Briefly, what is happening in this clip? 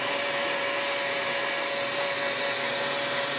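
Countertop blender running loudly and steadily.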